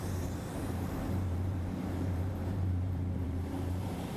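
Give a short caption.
Electric train standing at a platform, its onboard equipment giving a steady low hum over a noisy background.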